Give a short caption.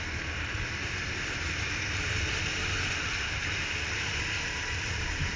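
Go-kart engine running flat out on a lap, heard from on board, its pitch rising and falling as the kart brakes and accelerates through the corners over a low rumble.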